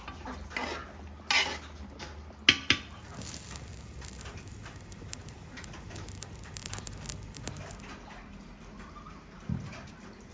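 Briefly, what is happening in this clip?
Geese honking.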